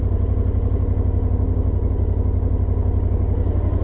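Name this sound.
motorcycle engine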